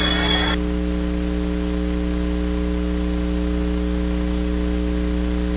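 Steady electrical mains hum, made of several fixed tones, with a faint background hiss that stops about half a second in.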